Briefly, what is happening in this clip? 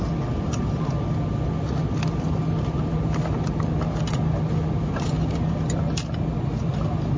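Steady drone of airliner cabin noise from the engines and airflow, with a few faint crinkles from a foil snack wrapper being handled.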